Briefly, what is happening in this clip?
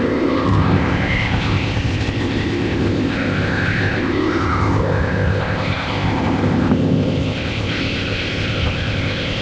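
Sport motorcycle engine at racing speed on track. Its note climbs and drops back several times as the rider shifts gear and slows for corners, over a steady rush of wind noise.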